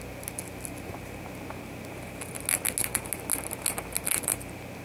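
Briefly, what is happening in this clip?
Pet mouse gnawing on a hard treat: faint, sharp little crunching clicks in quick clusters, with pauses between while it chews.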